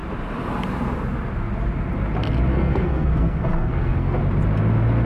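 Car engine and tyre noise heard from inside the cabin while driving, with a low engine hum that grows louder toward the end.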